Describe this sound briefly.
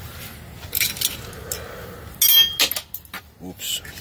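Small clicks and metallic clinks of mounting hardware and wiring being handled at a truck door's mirror mount.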